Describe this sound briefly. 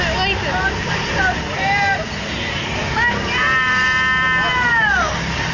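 Wordless voices over a steady low rumble.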